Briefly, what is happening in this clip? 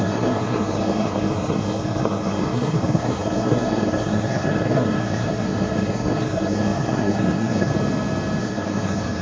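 Helicopter engine and rotor running steadily, heard from inside the cabin: a loud, constant rumble with a steady high whine over it.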